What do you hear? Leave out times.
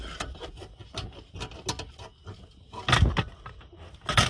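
Handling noise of a car's engine control unit being worked back into its metal mounting bracket under the dashboard: an irregular string of clicks, knocks and metallic clinks.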